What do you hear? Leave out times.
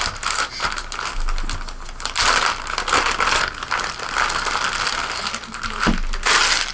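A thin plastic bag crinkling and rustling as it is handled and lifted, with a few short clicks and knocks among the rustling.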